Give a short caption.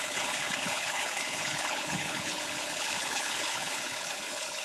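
Garden hose running at full flow into a plastic 5-gallon bucket, a steady loud rush and splash of water filling the bucket.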